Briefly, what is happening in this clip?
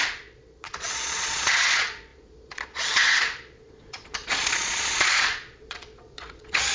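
Cordless drill/driver with a socket running in the bolts that hold a 700R4 transmission valve body, one bolt after another.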